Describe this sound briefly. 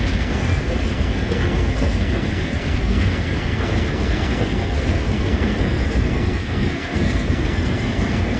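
Freight train wagons loaded with refrigerated containers rolling past at speed: a steady, loud rumble of steel wheels on the rails.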